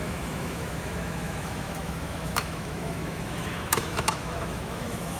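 Steady background hum of street traffic, with three short sharp taps: one about two seconds in and two close together about three and a half seconds in.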